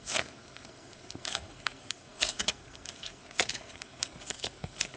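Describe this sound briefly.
Soft Sbabam Melmito slime studded with small foam beads being squeezed and kneaded by hand: a continuous run of faint, irregular little crackles and clicks.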